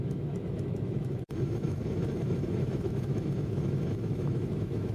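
Steady low rumble of engine and airflow noise inside a jet airliner's passenger cabin, on approach to land. The sound cuts out for a split second about a second in.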